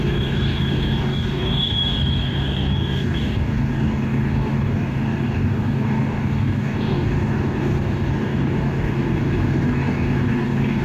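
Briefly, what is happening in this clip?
Kubota B2741S compact tractor's three-cylinder diesel engine running steadily at low revs as the tractor creeps forward.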